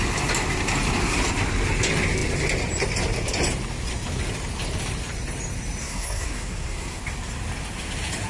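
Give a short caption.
Heavy loaded diesel trucks driving past on a dusty dirt road.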